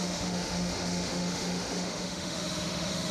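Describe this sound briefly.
Euclid TC-12 crawler dozer's twin Detroit Diesel 6-71 two-stroke engines running hard as it pushes dirt.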